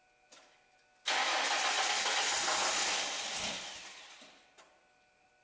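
Car engine cranked on a shot of ether (starting fluid) sprayed into the intake: it catches suddenly about a second in, runs rough for a couple of seconds, then fades and dies as the ether burns off. The engine has spark and injector pulse but no fuel pressure, so it will only run on the starting fluid.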